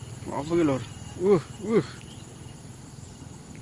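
Steady insect chirring with a faint, even high tone, continuing throughout. A man's voice says a few short words in the first half.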